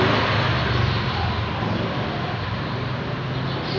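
Road traffic running steadily with a low engine hum, loudest at the start and easing off slightly.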